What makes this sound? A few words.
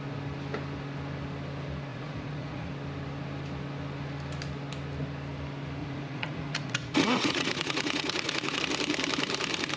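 air wrench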